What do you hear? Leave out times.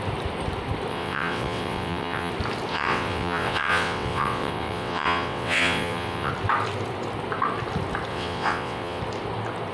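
A hand squishing and turning raw chicken pieces in a wet spice marinade in a glass bowl, working the masala into the meat.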